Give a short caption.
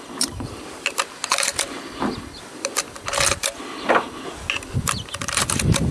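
Cartridges being pushed into the tube magazine of a Marlin 30TK lever-action .30-30 carbine through its spring-loaded side loading gate: a string of sharp, irregular metallic clicks and clinks.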